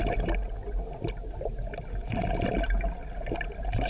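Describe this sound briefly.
Scuba diver breathing through a regulator underwater.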